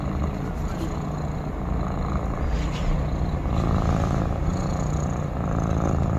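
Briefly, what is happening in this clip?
Maine Coon kittens purring faintly, the purr swelling and easing with each breath.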